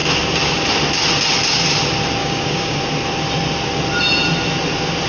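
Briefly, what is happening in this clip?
A PUR honeycomb-door laminating line running.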